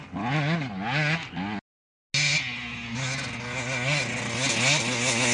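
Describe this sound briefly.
Several off-road dirt bikes revving up and down over and over, their engine notes overlapping as they race through deep sand.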